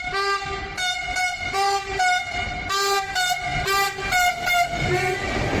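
Diesel locomotive horn sounded in a rapid series of about a dozen short blasts, then the rushing noise of the train running at speed.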